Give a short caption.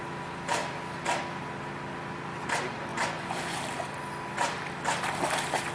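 Stream water trickling and sloshing.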